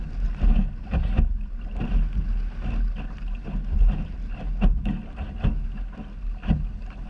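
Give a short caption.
Wind buffeting the microphone and water slapping and rushing along the hull of a small sailing dinghy under way in choppy water: a constant low rumble broken by frequent irregular thumps and splashes.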